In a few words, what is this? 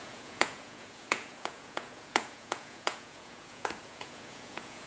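hand patting dough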